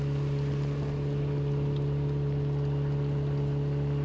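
Small boat's outboard motor running at a steady high speed, a constant even hum over the rush of water along the hull.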